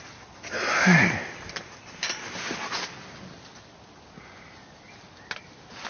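A man's breathy exhale with a falling pitch, like a sigh, about a second in, followed by faint rustling and a few scattered clicks of handling.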